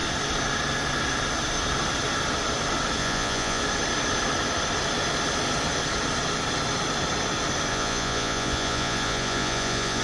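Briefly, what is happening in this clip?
Steady jet whine from an Airbus A350-900 over the rumble of the pushback tug pushing it back, several high steady tones above an even noise, unchanging throughout.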